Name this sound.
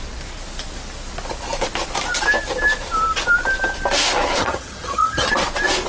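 whistling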